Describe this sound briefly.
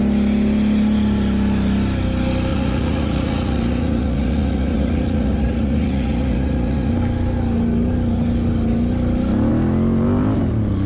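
ATV engine running under throttle on a dirt trail, heard from the rider's seat.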